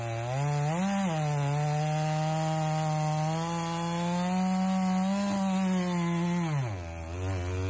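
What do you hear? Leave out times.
Gas chainsaw running hard while bucking a large log into firewood rounds.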